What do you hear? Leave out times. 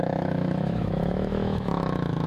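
Suzuki Bandit motorcycle's inline-four engine running at low trail speed, its pitch rising and falling with the throttle, with some clatter from riding over rough dirt.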